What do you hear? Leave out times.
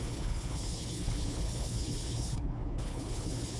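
Gravity-feed airbrush spraying paint with a steady hiss.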